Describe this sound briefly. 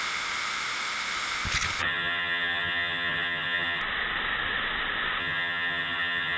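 Steady rush of a waterfall pouring into a rock pool in a canyon.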